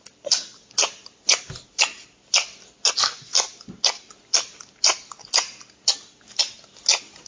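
Sharp, evenly spaced clicks, about two a second, starting just after the start and keeping a steady, machine-like beat.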